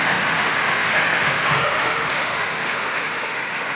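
A crowd applauding, a dense steady clapping that gradually dies down over the last couple of seconds.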